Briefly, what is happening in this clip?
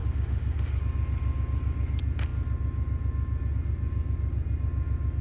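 Diesel locomotive of a stopped train idling: a steady low rumble with a fast, even throb and a faint steady high tone above it.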